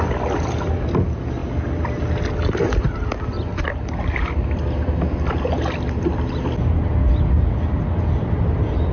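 Kayak paddles dipping and splashing in calm water, with dripping and a few short sharp knocks, over a steady low rumble.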